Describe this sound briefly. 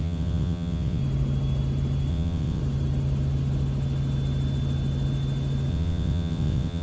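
Helicopter in flight: a loud, steady drone of rotor and engine with a thin high whine held above it.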